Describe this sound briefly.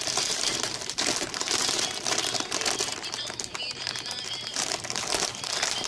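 Plastic packaging crinkling and rustling as it is handled, in irregular bursts.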